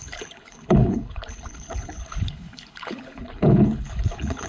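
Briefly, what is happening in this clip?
Paddle strokes in the water from a small boat.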